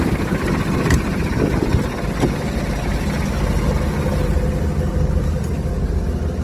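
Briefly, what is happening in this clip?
Gas-powered engine of a Mercedes-Benz 2628G sludge vacuum truck idling steadily.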